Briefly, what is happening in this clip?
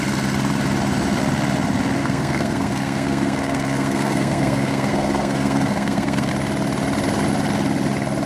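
Eurocopter AS350 B2 Ecureuil helicopter lifting off vertically and climbing away overhead: steady main-rotor beat over the high whine of its single Turbomeca Arriel turboshaft. Loud throughout.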